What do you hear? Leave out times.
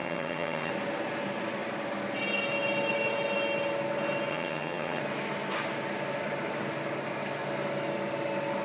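Cotton opener machine running steadily: a constant motor hum over an even rush of noise as opened cotton fibre blows out of its outlet.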